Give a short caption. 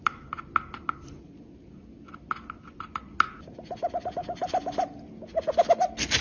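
Small clicks and taps of tweezers and plastic makeup compacts being handled.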